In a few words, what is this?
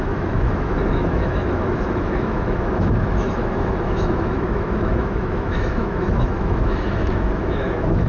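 car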